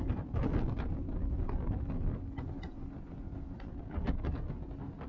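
Mercury outboard motor running steadily at about 2,800 rpm while the boat planes across choppy water, with irregular slaps and splashes of the hull on the waves and wind on the microphone. The owner believes the engine's water-pump impeller has failed.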